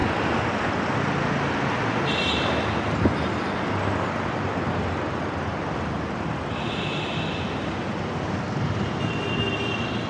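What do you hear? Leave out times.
Street traffic noise heard while cycling: motor vehicles running nearby over a steady rush of road and wind noise.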